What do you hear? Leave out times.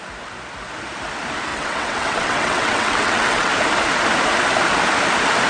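Tall mountain waterfall.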